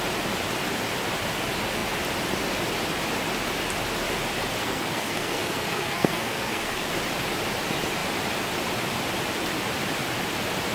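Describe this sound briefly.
Steady rain falling on a garden, an even hiss with a few single drops ticking close by.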